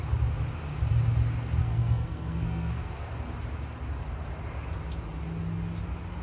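Outdoor storm ambience: a low, uneven rumble under a steady hiss, with a small bird giving short, high chirps every second or so.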